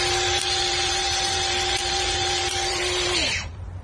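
Bosch cordless X-LOCK angle grinder running with no load, giving a steady whine. About three and a half seconds in it is switched off, and its pitch falls as it winds down and stops quickly.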